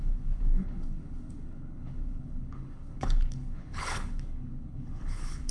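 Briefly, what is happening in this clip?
Trading card packs being torn open by hand: wrappers tearing and crinkling.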